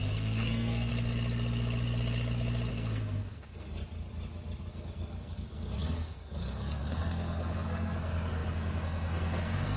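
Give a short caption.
A large engine running loudly.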